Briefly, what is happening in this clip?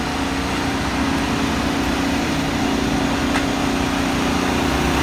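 Pickup truck towing a large enclosed trailer, driving slowly past with its engine running steadily.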